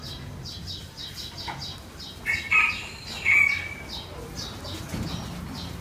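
Birds chirping: a short high chirp repeats about four times a second, with two louder calls about two and a half seconds in.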